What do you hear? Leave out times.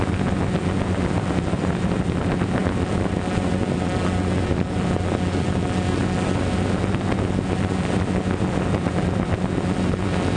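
A multirotor drone's motors and propellers humming steadily, with wind rushing over the microphone.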